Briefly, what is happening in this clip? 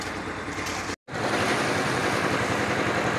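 An engine running steadily, with a few scrapes in the first part.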